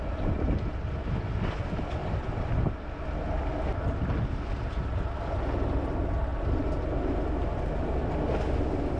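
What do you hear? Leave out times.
Wind buffeting the microphone aboard a small fishing boat on choppy sea. Underneath are waves washing against the hull and the boat's engine running steadily.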